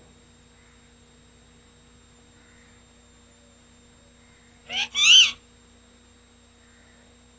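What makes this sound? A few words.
parakeet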